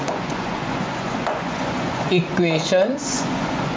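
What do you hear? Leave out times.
Chalk writing on a chalkboard: a few sharp taps and scratches of the chalk over a steady background hiss.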